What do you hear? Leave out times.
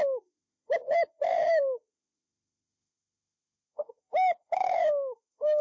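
Spotted dove (tekukur) cooing, played as a recorded lure call: phrase after phrase of low, rolling coos, loud and distorted.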